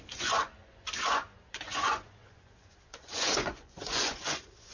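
A steel trowel working stucco: about six short, irregular scraping strokes, as mud is taken from a pan and pressed onto metal lath around a door frame for the first coat.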